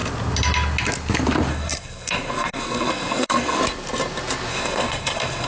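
A hand nut driver working the bolts out of a Briggs & Stratton OHV engine's valve cover, making a run of light metallic clicks and ticks.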